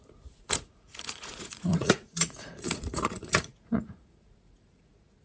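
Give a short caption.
Hands rummaging through a pile of metal costume jewelry: chains, bangles and pendants clinking and rattling against each other.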